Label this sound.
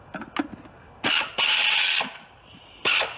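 air ratchet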